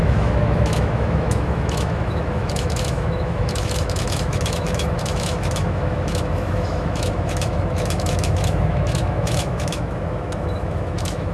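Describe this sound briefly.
Diesel locomotives hauling a passenger train upgrade, a steady low engine drone slowly fading.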